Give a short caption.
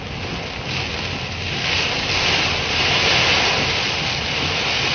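Heavy rain hitting a car's roof and windshield, heard from inside the cabin over the steady low rumble of the car driving on a wet road.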